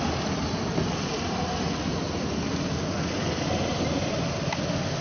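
Steady outdoor background rumble and hiss, with one sharp click about four and a half seconds in.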